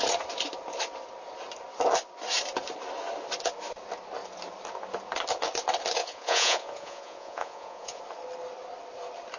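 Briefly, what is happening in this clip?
Plywood pieces clicking and knocking against each other as they are fitted together by hand.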